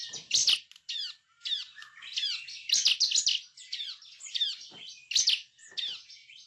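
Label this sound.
prinia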